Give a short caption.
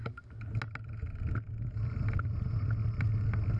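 Mountain bike rolling fast down a loose gravel and scree track.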